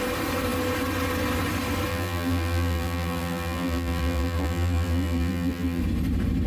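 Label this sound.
car engine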